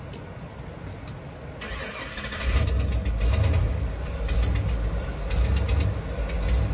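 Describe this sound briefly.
Ford Bronco's engine running.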